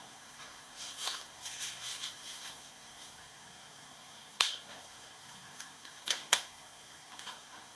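Rubber bands snapping and hands handling a workpiece clamped in a milling-machine vise: a few sharp snaps, the loudest about halfway through and two more close together a little later, with soft rustling in the first few seconds.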